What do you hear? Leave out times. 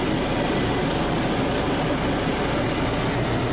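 John Deere diesel engine of a 2010 John Deere 6430 tractor running steadily, heard from inside the cab.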